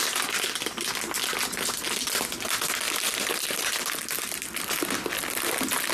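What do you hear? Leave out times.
Plastic Oreo cookie wrapper crinkling steadily and irregularly as it is pulled open by hand and its film peeled back from the cookie tray, with a few sharper snaps.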